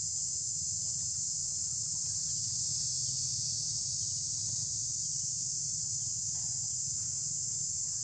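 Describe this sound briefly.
A steady, shrill insect chorus droning without a break, with a low rumble underneath.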